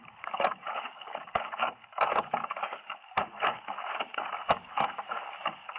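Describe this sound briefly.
River water slapping and splashing against a stand-up paddleboard as it glides along.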